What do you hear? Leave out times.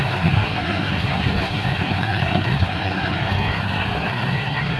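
Farm tractor's diesel engine running steadily as it drags a rotary tiller through a flooded paddy field, puddling the mud before rice is planted.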